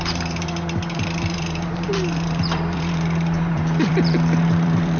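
Mountain bike's rear freehub ticking rapidly as the bike coasts, the pawls clicking over the ratchet.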